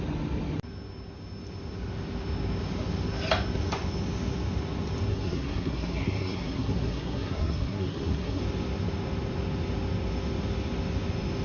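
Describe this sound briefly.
Steady airflow noise of a running Daikin FTKD50DVM wall-mounted split air-conditioner indoor unit, with a few sharp clicks and knocks.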